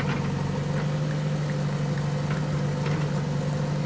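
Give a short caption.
JCB backhoe loader's diesel engine running steadily under hydraulic load while the rear backhoe arm digs, with a few short sharp clinks from the arm and bucket.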